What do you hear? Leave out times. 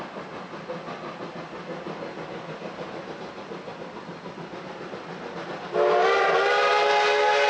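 Shay geared steam locomotives working a triple-header approach with steady exhaust chuffing that grows louder.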